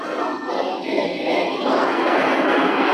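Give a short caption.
Cars of a manifest freight train rolling past on the rails.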